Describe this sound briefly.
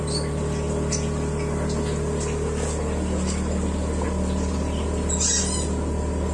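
Boyu ACQ-906 12-volt DC diaphragm air compressor running with a steady hum while it aerates aquarium tanks, with air bubbling and small splashes at the water surface.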